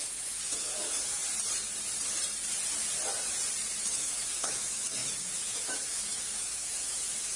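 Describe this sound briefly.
Small dried fish sizzling steadily as they fry in hot oil in a metal kadai, with a few soft scrapes as they are stirred around the pan.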